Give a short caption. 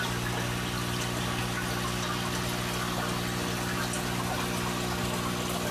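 Aquarium filter running: a steady trickle of water with faint drips over a low, even hum from the pump.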